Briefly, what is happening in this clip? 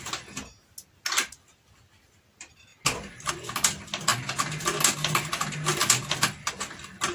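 Industrial leather sewing machine stitching thick leather with bonded nylon thread: rapid, even needle ticking over the motor's hum in two runs.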